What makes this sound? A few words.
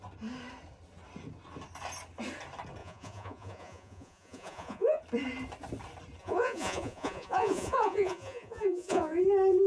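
lamb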